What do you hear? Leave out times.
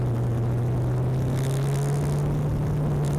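Legend race car's Yamaha four-cylinder motorcycle engine running at high, steady revs.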